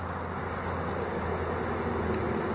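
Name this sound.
vehicle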